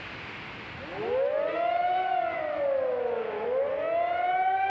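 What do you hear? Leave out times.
Civil-defence warning siren wailing.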